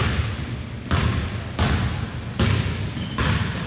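Basketball dribbled on a gym floor: five bounces a little under a second apart, in a large hall, with a brief high squeak near the end.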